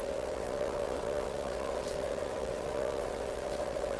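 A steady background hum of several held tones, with a couple of faint soft ticks near the end.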